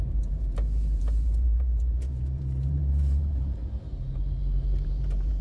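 Car engine and road noise heard from inside the cabin while driving: a steady low rumble with an engine hum, dipping briefly about three and a half seconds in.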